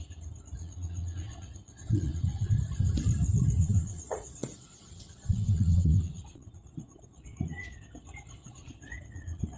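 Handling noise from fabric being moved about by hand: rustling with low rumbles on the microphone, in two stretches about one and a half and five and a half seconds in. A faint high steady whine runs underneath, and two faint short chirps come near the end.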